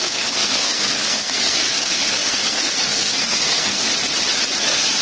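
Small cascade of fresh runoff water splashing steadily over rocks, with water pouring into a Platypus plastic water bladder held in the falling stream.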